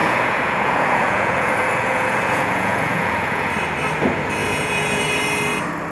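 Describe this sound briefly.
Steady hum of distant road traffic.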